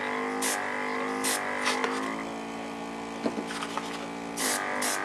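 A small air compressor hums steadily while an airbrush gives short hisses of spray in quick bursts, twice about a second into it and a cluster near the end.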